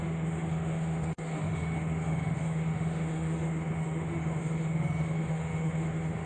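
Steady low hum and background noise of an indoor shopping mall, with no voices standing out. It drops out for an instant just under one and a half seconds in.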